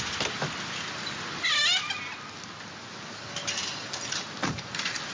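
A car door is shut with a sharp thud about four and a half seconds in. Before that comes a short, high squeaky chirp lasting under half a second.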